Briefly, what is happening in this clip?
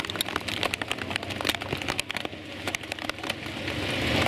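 Heavy rain with a dense crackle of drops striking close by, over GT race cars driving slowly past on a soaked track, their engine notes rising and falling.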